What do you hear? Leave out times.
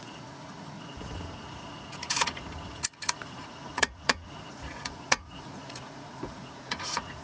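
Irregular light metallic clicks and clinks of drill press parts being handled: the Morse taper arbor and chuck being fitted to the spindle.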